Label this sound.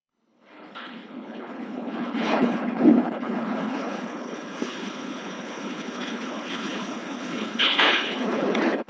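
room noise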